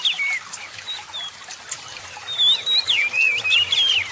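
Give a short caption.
Oriental magpie-robin (kacer) singing: fast runs of varied whistled notes sliding up and down, in three spells with short pauses between.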